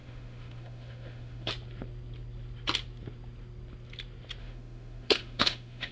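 Airsoft guns firing: sharp cracks, single ones about one and a half and two and a half seconds in, then a quick cluster of five or six near the end.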